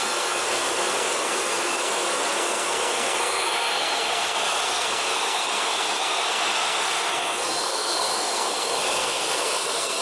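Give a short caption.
A few light knocks of timber being handled.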